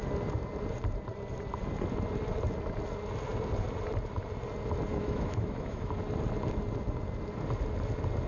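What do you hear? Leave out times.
Skateboard rolling over a concrete path: a steady low rumble from the wheels, with a faint whine riding on top.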